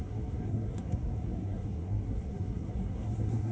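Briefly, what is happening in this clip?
Airliner cabin noise on the takeoff roll.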